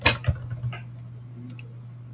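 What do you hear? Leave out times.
Computer keyboard keystrokes.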